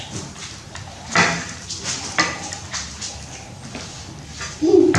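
Corn cobs and a china plate knocking and clicking on a wooden table as they are handled, a few separate sharp knocks, the loudest about one and a half seconds in. Near the end comes a short low steady tone with another knock.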